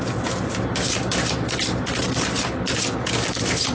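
A deck of Kryon oracle cards being shuffled by hand, the cards slipping against one another in a quick, irregular run of soft clicks.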